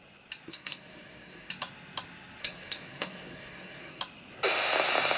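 Yaesu FT-817 transceiver's rotary channel selector knob clicking step by step as it is turned, about nine clicks. About four and a half seconds in, a short burst of hissy noise comes from the radio's speaker as it lands on a channel.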